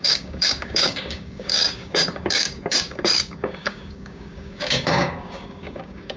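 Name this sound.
ratchet wrench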